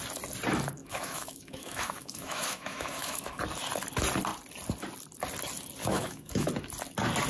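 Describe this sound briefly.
A spoon stirring a thick mayonnaise-bound chicken salad in a bowl.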